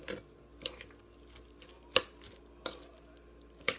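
Spoon stirring a thick okra-and-egg batter in a ceramic bowl, with a wet squish and sharp clinks as it knocks the side of the bowl, about seven times at uneven intervals.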